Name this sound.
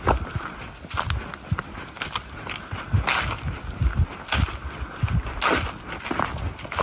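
footsteps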